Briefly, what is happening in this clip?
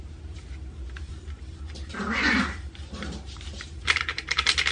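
Sachets of bowel-prep powder being emptied into a plastic bottle.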